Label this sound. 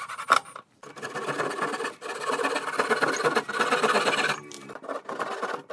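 cordless drill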